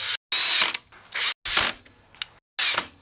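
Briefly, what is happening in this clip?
A few faint clicks.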